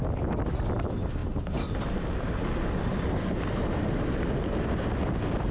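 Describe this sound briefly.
Off-road vehicle driving on a dirt and gravel track. Wind buffets a microphone mounted outside the vehicle and covers the engine and tyre noise, with scattered short clicks and knocks from the track.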